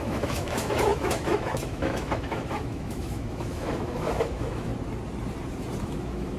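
Latex balloons being handled and pressed together into a garland cluster, rubbing against each other in many short, irregular strokes, over a steady low rumble.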